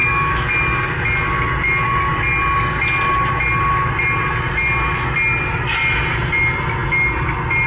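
Model railroad freight cars rolling along the track with a steady low rumble, under faint high tones that pulse on and off evenly. A brief rattle comes about five and a half seconds in.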